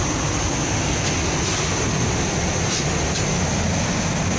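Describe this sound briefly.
Steady rushing background noise with a constant high-pitched insect drone above it, and a few faint ticks.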